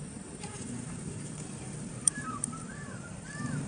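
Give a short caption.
Sharp clicks and light taps of the small rusty metal switch parts of a Panasonic MX-101SG1 blender being handled.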